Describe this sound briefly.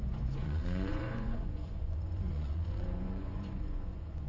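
Jeep engine running under load as it drives off-road over rocky gravel, with a low steady rumble.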